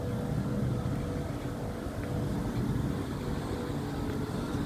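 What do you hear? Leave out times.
Steady mechanical hum of a bank of outdoor air-conditioning condenser units, with a few held tones over a low rumble.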